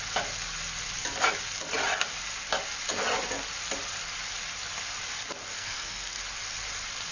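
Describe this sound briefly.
Sliced onions and tomato pieces sizzling as they fry in oil in a non-stick wok, with a steady hiss.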